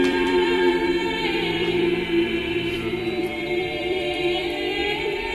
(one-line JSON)
{"title": "Hof van Busleyden, Mechelen, België - Kyrie Eleison", "date": "2019-02-02 16:14:00", "description": "[Zoom H4n Pro] Kyrie Eleison, exhibit about polyphony in the museum.", "latitude": "51.03", "longitude": "4.48", "altitude": "6", "timezone": "Europe/Brussels"}